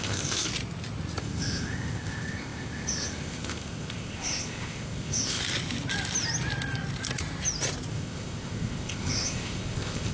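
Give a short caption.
Leafy branches rustling and pruning shears clicking as a bonsai tree is trimmed by hand.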